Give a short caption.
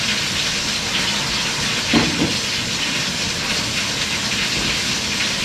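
Steady sizzle of food frying on the stovetop, broken by a few brief knocks.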